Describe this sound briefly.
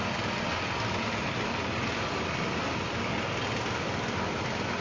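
Horizontal trough feed mixer running steadily, its motor and worm-gear reducer turning the mixing shaft as it churns dry powdered feed: a continuous even machine noise with a low hum.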